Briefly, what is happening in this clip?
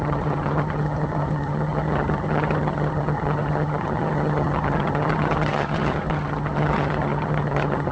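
Wind buffeting a bike-mounted camera's microphone while riding at speed, a steady rumbling noise.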